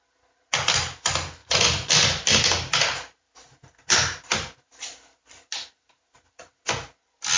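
1949 Royal Quiet De Luxe manual typewriter being loaded with paper: the platen is turned by its knob, and the line-space ratchet clicks in quick runs as the sheet rolls in. Separate clicks and knocks follow as the paper and bail are set.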